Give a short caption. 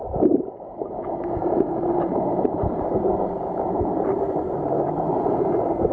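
Muffled underwater sound picked up by a submerged camera: gurgling water with a steady low hum.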